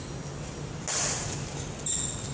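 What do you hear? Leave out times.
Badminton racket strikes on a shuttlecock.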